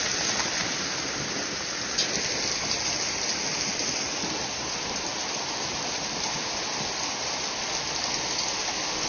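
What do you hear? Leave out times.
Heavy rain mixed with hail pouring down onto a lawn and concrete, a steady hiss with a few sharp ticks scattered through it.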